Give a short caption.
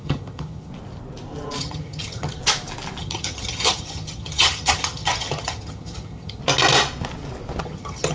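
Trading card packs, boxes and cards being handled on a glass counter: soft scattered rustles, taps and clicks.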